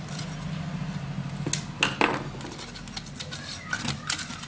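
Metal parts of a dismantled electric iron being handled and fitted together: a few sharp clicks and scrapes, the loudest about two seconds in and again near four seconds, over a steady low hum.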